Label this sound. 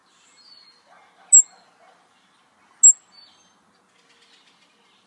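hummingbird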